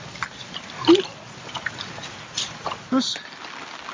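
Hiking boots squelching and sucking in deep, wet bog mud, a series of irregular wet smacks and clicks as a trekker wades through, the loudest about a second in.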